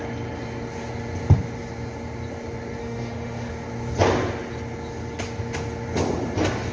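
Steady hum of factory machinery, with a single low thump about one and a half seconds in, then brief rustling scrapes of corrugated cardboard sheets and trim strips being handled about four seconds in and twice more near the end.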